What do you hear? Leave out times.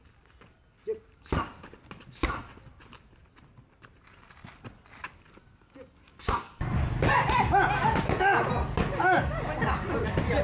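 Boxing gloves striking focus mitts: sharp slaps, singly or in quick combinations of two to four, with pauses between.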